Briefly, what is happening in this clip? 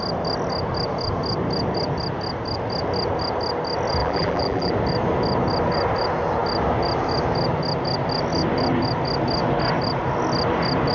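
Boeing 737-800's CFM56 jet engines on final approach to landing.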